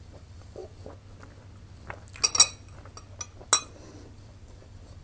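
Metal spoon clinking against a glass bowl of soup while a steamed dumpling is moved in it: a quick cluster of clinks about halfway through, then one sharp clink about a second later.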